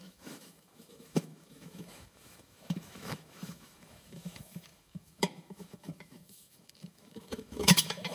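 Metal pry bars clicking and scraping against a wheel rim as a tire bead is levered over it by hand: irregular small knocks, with a louder clatter about seven and a half seconds in.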